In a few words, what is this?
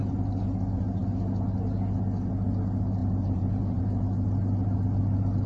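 aquarium pump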